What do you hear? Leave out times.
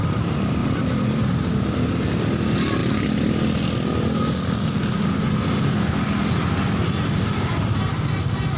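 Motorcycle engines and road traffic running in slow-moving traffic, a steady low rumble.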